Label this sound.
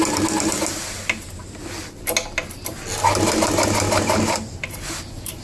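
sewing machine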